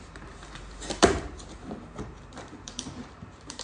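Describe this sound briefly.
Box cutter slicing packing tape along the seams of a large cardboard carton, with scattered knocks and scrapes of the cardboard being handled.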